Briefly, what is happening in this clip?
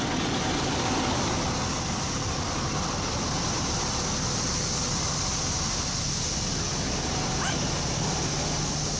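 Fire apparatus diesel engines idling: a steady low engine drone, with a few light clicks and indistinct voices over it.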